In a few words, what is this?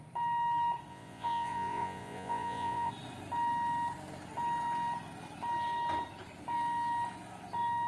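level crossing alarm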